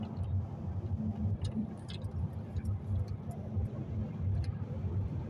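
Steady low road rumble of a moving car heard from inside the cabin: engine and tyre noise at highway speed, with a few light clicks about one and a half seconds in.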